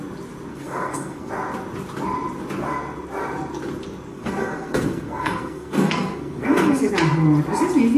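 A long spoon stirring a thick shredded-chicken and flour filling in an aluminium pot, knocking and scraping against the pot again and again, with voices in the background.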